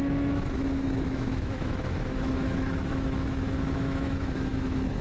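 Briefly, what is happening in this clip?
BMW S1000R inline-four engine running at highway cruising speed under heavy wind and road rush.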